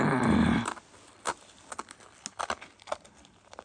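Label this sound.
chewing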